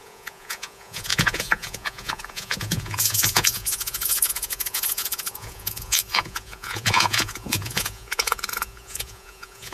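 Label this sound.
miter saw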